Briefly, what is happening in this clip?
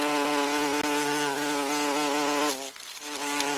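Wasps buzzing with a steady, pitched wing hum.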